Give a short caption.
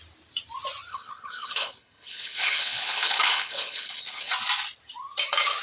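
Knocks and clatter of objects being handled and scraped during yard cleaning.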